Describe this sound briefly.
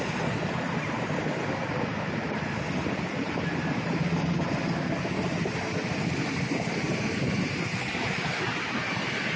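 Steady outdoor city-street noise: a constant wash of distant traffic and rumble, with wind on a handheld microphone.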